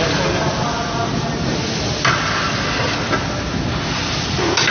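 Grated carrot halwa being stirred with a long steel paddle in a large steel pot, over a steady hiss from the cooking. A few sharp metal clinks: one about two seconds in, and two close together near the end.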